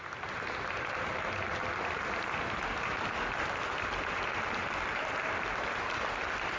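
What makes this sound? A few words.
applause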